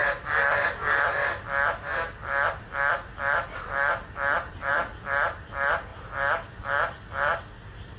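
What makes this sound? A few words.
frog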